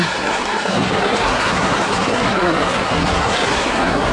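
A steady rush of moving creek water around a kayak, with wind on the microphone. Right at the start, a person's brief exclamation falls in pitch.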